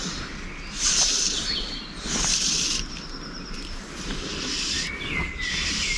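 Fly line swishing through the air on the cast, two swishes about a second apart, with a bird calling faintly later on.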